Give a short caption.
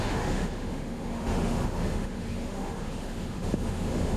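Airbus A320 jet airliner's engines running at taxi power.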